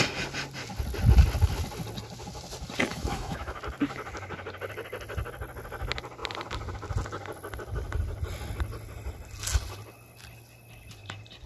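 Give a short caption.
Rapid panting, mixed with the rustle of dry tussock grass being handled and a few short knocks and clicks.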